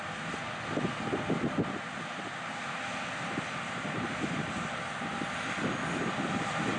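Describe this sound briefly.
Combine harvesters running while harvesting wheat: a steady engine-and-machinery roar with several short louder surges.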